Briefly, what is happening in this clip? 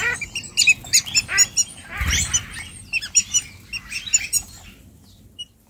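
A flock of wattled starlings calling.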